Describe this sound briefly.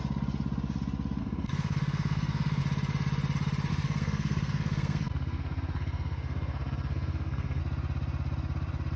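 Woodland Mills HM126 portable bandsaw sawmill running steadily, its small gasoline engine driving the band blade.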